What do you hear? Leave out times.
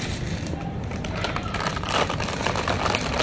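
Potato chips being chewed: irregular, crisp crunching and crackling.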